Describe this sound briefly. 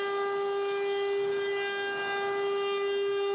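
CNC router spindle whining at a steady high pitch while its bit carves a square wooden blank on a rotary axis, with bursts of cutting noise as the bit bites into the wood.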